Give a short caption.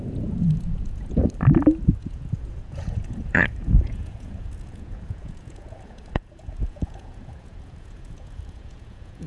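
Underwater water noise picked up by a camera in its housing.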